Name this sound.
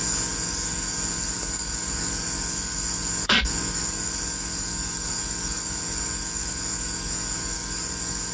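buzz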